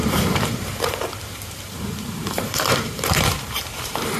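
Plastic binder pages rustling and crinkling as they are handled and turned, with two sharper crinkles close together about three seconds in.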